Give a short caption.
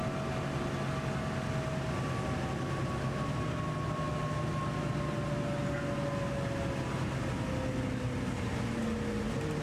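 A 1998 New Flyer D40LF transit bus under way: its Cummins ISC straight-six diesel and Allison automatic transmission running steadily with road noise.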